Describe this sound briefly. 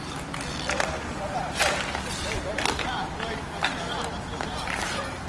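Inline roller hockey play: several sharp clacks of sticks on the puck and of the puck on the boards, over the rolling of skate wheels on the sport-court surface, with short shouts from players.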